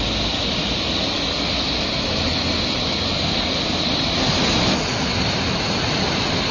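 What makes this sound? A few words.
weir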